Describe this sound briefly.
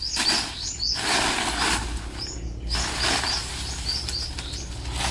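Dry nipa palm leaves rustling and crackling as they are handled to make pawid thatch, with birds chirping at intervals.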